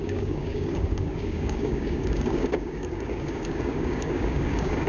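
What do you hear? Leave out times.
Wind rumbling heavily on the microphone of a camera riding on a racing bicycle in a moving pack of cyclists. The rumble shifts abruptly several times.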